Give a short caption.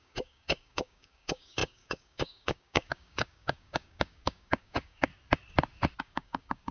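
Rustling and scattered cracks.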